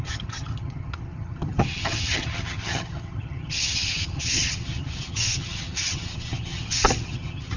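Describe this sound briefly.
Hand scrubbing and wiping on car interior trim: quick, rhythmic rubbing strokes of a microfiber towel, scrub pad and soft detailing brush over a vinyl armrest and a foamed steering wheel. A few soft knocks come in between.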